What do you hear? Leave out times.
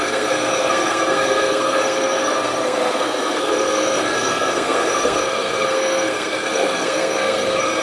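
Dyson DC07 upright vacuum cleaner running steadily while being pushed over a rug: a continuous motor whine with several held tones over a rushing airflow noise.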